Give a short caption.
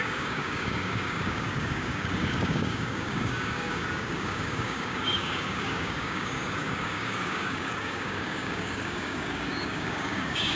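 Steady road traffic noise from a queue of vehicles with engines running, with a few brief horn toots.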